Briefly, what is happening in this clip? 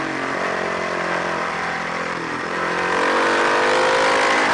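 Matchless G50 single-cylinder racing engine revving hard through the gears, its pitch climbing and dropping back at each upshift.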